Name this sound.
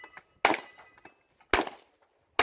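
handgun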